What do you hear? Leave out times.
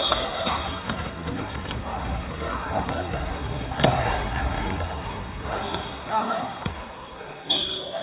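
Indoor handball game in a sports hall: players shouting and calling to each other over the ball bouncing and thudding on the court floor, all echoing in the hall.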